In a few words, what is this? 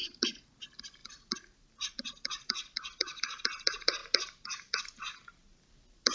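computer mouse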